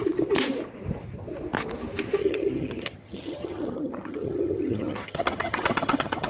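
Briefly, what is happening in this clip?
Domestic pigeons cooing, a low rolling, wavering coo that repeats over and over.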